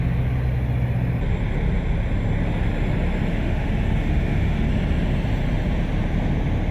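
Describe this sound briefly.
Heavy diesel vehicles idling.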